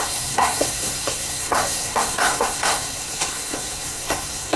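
Wooden spatula scraping and knocking against a nonstick pot while stirring onion-tomato masala frying in oil, over a steady sizzle. The strokes come irregularly, several close together around two to three seconds in.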